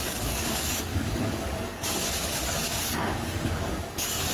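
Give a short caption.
Carpet extraction wand working carpet.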